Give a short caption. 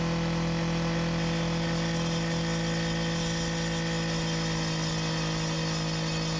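Two-stroke gas cut-off saw running at high revs as it cuts a marble paver.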